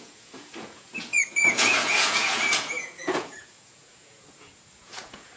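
Chain-link pen gate being opened: a sharp knock and a few rattles, then about a second of scraping with a high squeak, and another knock.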